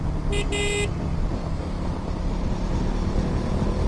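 Two quick horn toots about half a second in, a brief one followed by a slightly longer one, over the steady rumble of a motorcycle riding on the open road.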